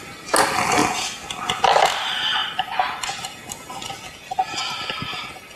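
Hands working on a plastic 2015 Acura TLX bumper cover and its clips: light handling noise with scattered plastic clicks, a sharper click just under half a second in and a quick cluster of clicks about one and a half seconds in.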